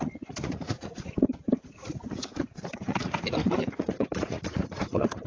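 Irregular clicks, knocks and rustling from someone walking across a roof slab's steel rebar mesh with a phone, footsteps on the bars mixed with handling noise.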